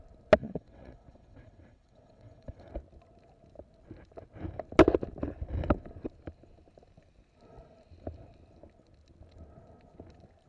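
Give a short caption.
Underwater sound picked up by an action camera in a waterproof housing.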